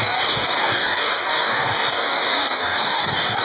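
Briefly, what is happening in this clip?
Steady rushing of a creek running over rocks, with irregular low rumbles of wind on the microphone.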